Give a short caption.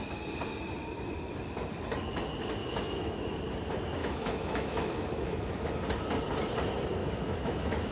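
New York City subway train on the elevated J/M line.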